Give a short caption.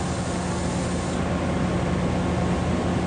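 Royal Master centerless guidewire grinder running: steady machine whir and hum with coolant spray noise.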